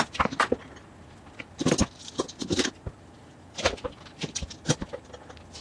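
Metal bar clamps clicking and knocking as they are set on a glued-up wooden blank and tightened by hand: several short clusters of sharp clicks.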